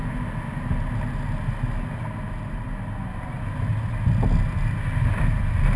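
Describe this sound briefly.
Subaru WRX driving on a wet, slushy road: a steady engine and tyre rumble.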